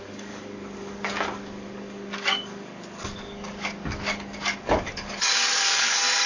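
Clicks and scrapes of a small hand tool being worked, over a low steady hum. About five seconds in, a corded angle grinder abruptly starts grinding metal fittings off a steel van floor: a loud, steady grinding noise that drowns out everything else.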